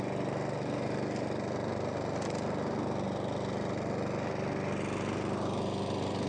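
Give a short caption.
Hyundai HYM510SPE self-propelled petrol lawn mower running steadily while it drives across the lawn cutting grass.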